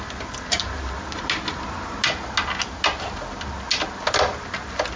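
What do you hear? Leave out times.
Irregular light clicks and taps of a hand screwdriver backing out the screws that hold a desktop computer's power supply, with the small metal screws set down on a wooden desk.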